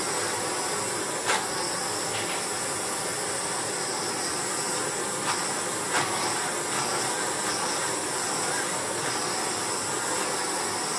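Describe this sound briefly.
Aerosol spray paint can hissing steadily as black paint is sprayed onto a small die-cast toy part, with a few brief clicks now and then.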